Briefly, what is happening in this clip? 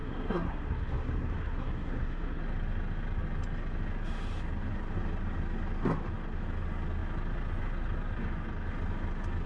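Semi-truck diesel engine running steadily at low speed as the truck creeps along the train wagons, with about four sharp knocks.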